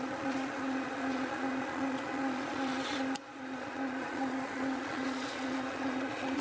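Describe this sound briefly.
Industrial vacuum cleaner running with a steady, pulsing hum as its hose sucks up spilled flour dust.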